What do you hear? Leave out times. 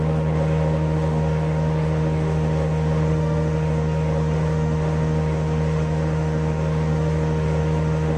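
Trailer-mounted brush chipper running at a steady pitch.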